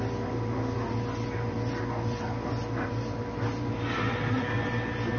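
Razor scraping through stubble on a lathered cheek in short, repeated strokes, coming faster near the end, over a steady low hum.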